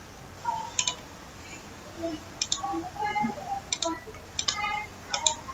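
Computer mouse clicking, a dozen or so faint clicks at irregular spacing, some in quick pairs, as the string count in the software is stepped up.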